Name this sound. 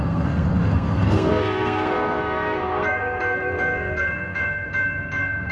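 train horn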